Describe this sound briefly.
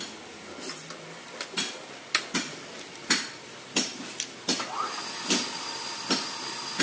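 Steel parts being tapped with a metal tool.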